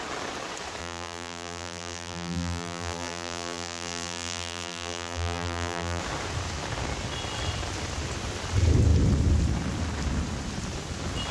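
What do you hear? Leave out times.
Heavy monsoon rain pouring steadily onto an umbrella and the ground.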